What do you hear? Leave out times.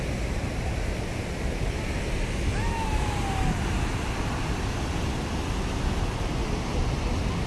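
Steady rush of a small waterfall: water from a dam in monsoon flood spilling over its far end and falling.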